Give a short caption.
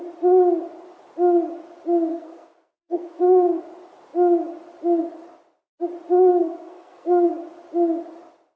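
Small owl hooting.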